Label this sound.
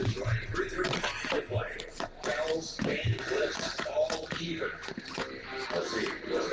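trading cards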